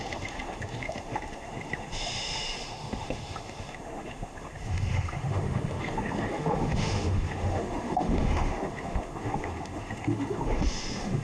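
Muffled underwater sound of scuba breathing through a regulator: a short hiss every few seconds, with the gurgle and rumble of exhaled bubbles, louder in the second half.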